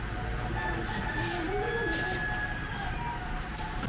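A rooster crowing, faint, about a second in: a single rising, wavering call over a low steady hum.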